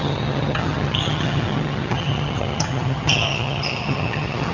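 A basketball bouncing on a court a few times, with short high squeaks of sneakers on the floor.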